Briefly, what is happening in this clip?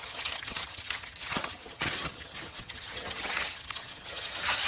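Clear plastic wrapping crinkling and rustling as a wrapped part is unwrapped by hand, with irregular sharp crackles and a few louder crinkles along the way.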